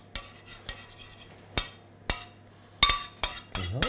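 Metal spoon scraping sauce out of a stainless steel saucepan: short scrapes and sharp metal-on-metal clinks, several separate strokes with a cluster of them near the end.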